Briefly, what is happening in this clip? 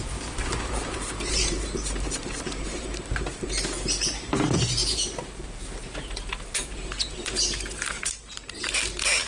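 Parts of a Hitachi automatic water pump being handled and worked loose by hand: scattered light clicks and knocks of metal and plastic.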